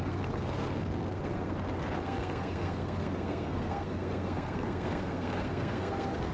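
Harley-Davidson V-twin motorcycle engine running steadily at cruising speed, loud, with wind rushing over the microphone.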